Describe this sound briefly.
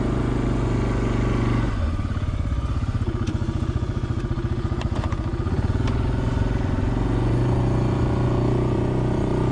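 Suzuki King Quad 400 ASi ATV's single-cylinder engine running under load as the front plow blade pushes snow.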